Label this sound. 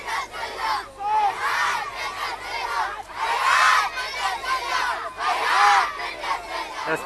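crowd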